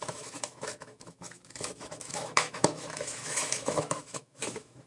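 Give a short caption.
Fingernails tapping and scratching on a cardboard perfume box: quick, irregular taps.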